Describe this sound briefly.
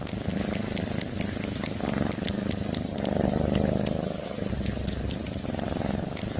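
Domestic cat purring softly close up: a low rumble that swells and fades with each breath, with faint ticks over it.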